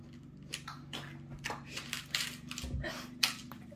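Plastic Lego pieces clicking and clattering as they are handled: a scattered series of sharp little clicks. Under them runs a steady low drone of a lawn mower outside.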